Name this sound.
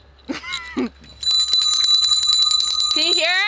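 bell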